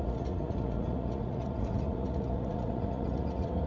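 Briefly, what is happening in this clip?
Engine drone and road rumble heard from inside a moving vehicle: a low rumble with a steady hum of a few pitches.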